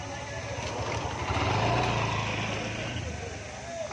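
A motor vehicle passing close by on the road, its engine hum swelling to a peak about two seconds in and then fading away.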